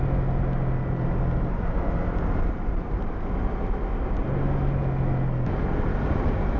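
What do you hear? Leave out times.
Yamaha MT-25's 250 cc parallel-twin engine running while the bike is ridden, its note rising and falling several times with throttle and gear changes, over a steady rushing noise.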